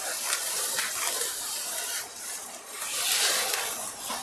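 A silk saree rustling and swishing as it is lifted, shaken out and spread by hand, the fabric sound swelling and fading with each movement.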